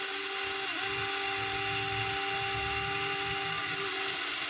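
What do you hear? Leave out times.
Huina 1593 RC excavator's small electric motors and gearboxes whirring as the boom, arm and turntable move, the whine rising and falling in pitch, with a couple of short pauses between movements.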